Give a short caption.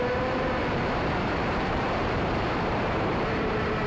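Wind rushing over the onboard camera microphone of a Firebird Stratos RC plane in flight, with a faint whine from its electric motor and propeller.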